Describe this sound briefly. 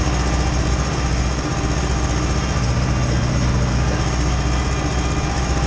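Ursus tractor's diesel engine running steadily under load while pulling a seedbed cultivator, heard from inside the cab.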